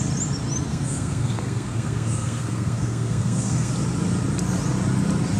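Steady low rumble of a motor vehicle's engine running nearby, growing a little louder near the end. A few quick, high chirps sound at the start.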